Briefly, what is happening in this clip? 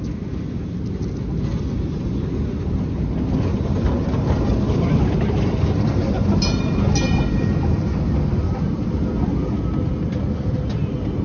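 Vintage electric tram running past on rails.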